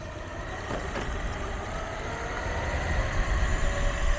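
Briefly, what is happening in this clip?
Steel helical gear drive (7:1 reduction) of a custom electric mountainboard whining as the board rolls, with a low rumble of the wheels on the pavement.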